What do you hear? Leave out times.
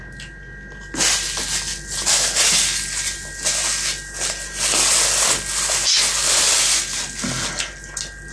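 Close eating sounds of boiled turkey on the bone: chewing and tearing at the meat by hand.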